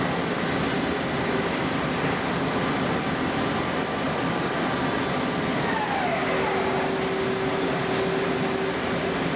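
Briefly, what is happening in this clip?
Multi-tasking CNC lathe running, with a steady coolant hiss and several machine tones.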